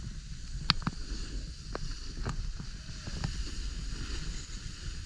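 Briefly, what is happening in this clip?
Wind rumbling on the microphone during a ski run, with a hiss of skis sliding on snow and scattered sharp clicks.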